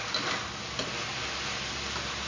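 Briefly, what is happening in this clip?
Minced pork and sliced onion sizzling steadily in a hot steel wok, with a metal spatula scraping and clanking against the wok in spells of stir-frying, about four of them.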